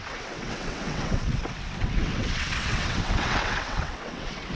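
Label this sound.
wind noise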